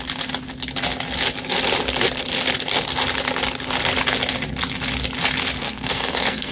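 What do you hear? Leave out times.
Plastic packaging crinkling and rustling irregularly as it is handled.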